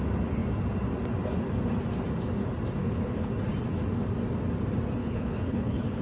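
Steady low rumble of outdoor background noise, even in level throughout.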